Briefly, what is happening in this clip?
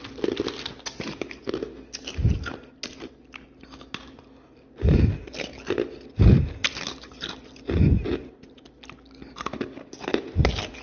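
Ice being bitten and chewed.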